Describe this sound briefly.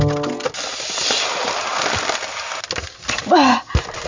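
Foil star balloons being blown up by mouth: stretches of breathy blowing with the thin foil crinkling, broken by a few short gasping breaths.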